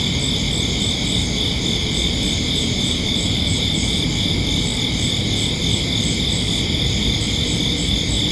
Soundscapes > Urban
NIGHT IN OLD SUBURBIA MS
What it sounds like from my front walk at 3am. Recorded with a Zoom H2N. There is an XY complement
horn, night, train, suburbia, crickets, Train-horn